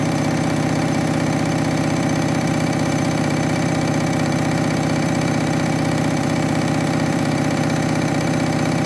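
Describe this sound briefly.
Front-loading washing machine running with its drum turning a load of wet towels: a steady motor hum that does not change.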